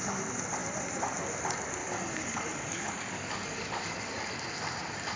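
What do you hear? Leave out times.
Ground-level plaza fountain jets splashing onto wet paving: a steady hiss of falling water, with faint ticks.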